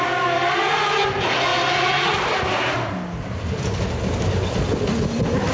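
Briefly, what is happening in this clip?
Fouquet Mazda rally car engine revving hard, its note climbing and dropping with each quick upshift as it passes at full throttle.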